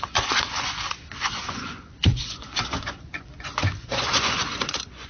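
Paper pages of a junk journal being turned and handled: rustling and small clicks of paper and hands on the table, with one sharp knock about two seconds in.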